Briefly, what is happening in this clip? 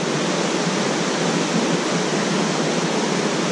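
Creek water rushing steadily, an even hiss of flowing water.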